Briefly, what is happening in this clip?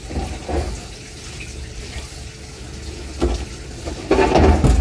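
Rinse water from a garden hose sloshing inside a plastic drum as it is tilted and rocked to wash out soap suds, with irregular thumps from the drum being handled.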